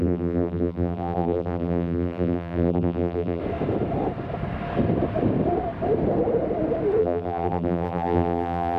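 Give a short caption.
Jet engines of a Boeing 787 airliner running on the runway: a loud, steady rumble with wavering whining tones, buffeted by gusts of wind on the microphone.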